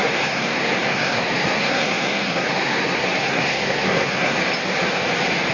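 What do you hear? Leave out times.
Steady, loud machinery noise of a poultry processing line, with the overhead shackle conveyor and plant equipment running.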